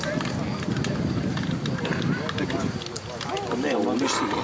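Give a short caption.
Indistinct chatter of several voices mixed together, with no clear words, over a steady outdoor murmur.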